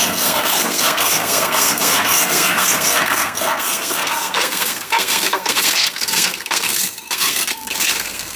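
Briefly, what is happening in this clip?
A hand file rasping back and forth across a steel knife blade clamped in a vise.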